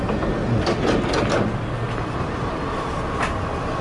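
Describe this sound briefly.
Steady hum of a Hankyu 6300-series train standing at the platform with its doors open.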